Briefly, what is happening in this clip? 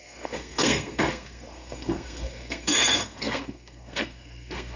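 Scattered clanks, clicks and rattles of hand tools and metal parts being picked up and handled, a dozen or so sharp knocks spread out with a couple of short scrapes between them.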